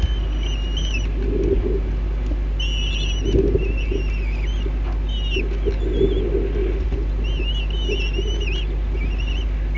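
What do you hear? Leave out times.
Bird calls: short, high chirps repeated many times, over a steady low hum and soft low sounds.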